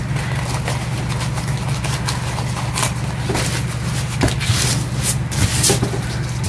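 Soft rustling and a few brief crinkles of a sheet of kneaded momigami paper as it is opened out from a crumple and smoothed flat by hand.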